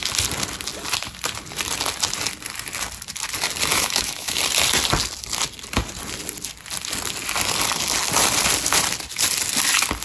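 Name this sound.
shrink wrap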